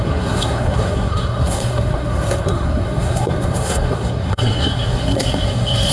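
A steady low background rumble, with faint rustling and a couple of short clicks about three and a half and five and a half seconds in as chopped strand mat fiberglass is torn by hand and pressed against the boat's gelcoat.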